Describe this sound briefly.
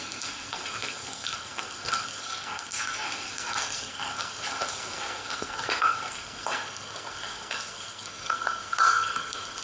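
Flat-coated retriever puppies chewing and crunching raw chicken wings, with irregular wet smacking and small bone cracks, and one louder sharp knock late on.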